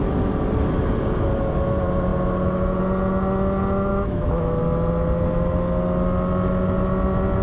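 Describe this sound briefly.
Motorcycle engine running on the road under a steady rush of wind, its pitch drifting slowly up and down.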